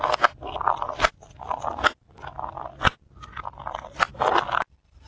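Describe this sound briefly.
Glass jars and cans tumbling down concrete steps.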